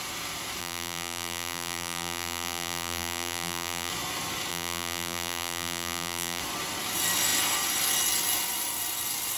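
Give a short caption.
Band sawmill blade cutting lengthwise through a long coconut palm log: a steady rasping hiss of the blade in the wood.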